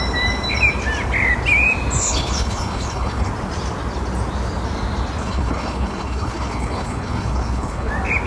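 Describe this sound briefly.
Common blackbird singing.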